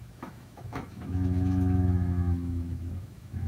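A couple of soft clicks, then one low steady hummed note held for about a second, from a person's voice.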